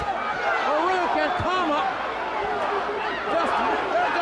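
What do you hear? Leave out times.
Wrestling arena crowd yelling and shouting, many voices overlapping.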